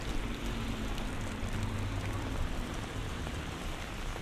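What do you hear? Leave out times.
Heavy rain pouring down on a wet city street and pavement, a dense steady hiss of drops on the surfaces and puddles.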